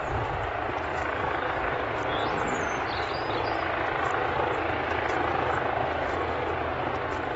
Bute Park, Cardiff - Walking Through Bute Park, Cardiff
Walking through Bute Park, Cardiff, 4.45pm, Saturday 26th March 2011. On my way back to the hotel I was staying at from RWCMD.
The Police helicopter is patrolling the area as the Wales versus England football European Championship qualifying match draws to a close at the nearby Millennium Stadium. (England won 2-0)...I have a squeaky bag over my shoulder!